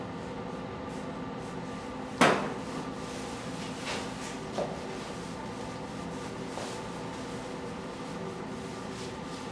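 A spice jar set down on a cloth-covered table with one sharp knock about two and a half seconds in, then two fainter taps, over a steady hum.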